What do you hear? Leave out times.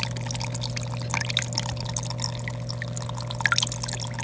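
Small vivarium waterfall trickling and splashing into a shallow pool, a steady patter of many tiny irregular drips and splashes, over a constant low hum.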